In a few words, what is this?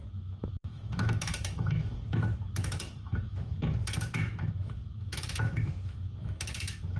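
ratchet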